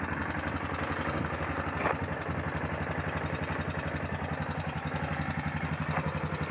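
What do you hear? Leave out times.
Yamaha Ultramatic 450 quad bike's single-cylinder four-stroke engine idling steadily, with a few brief clicks.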